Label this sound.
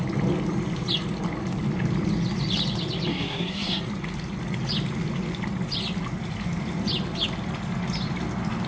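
bird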